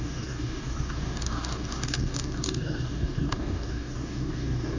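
Boat engine running steadily with a low hum, with a few light clicks and scrapes from about a second and a half to three and a half seconds in.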